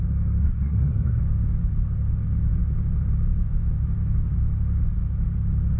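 Cessna 206 Stationair's six-cylinder piston engine and propeller running steadily at low taxi power, heard from inside the cockpit as a loud, even drone.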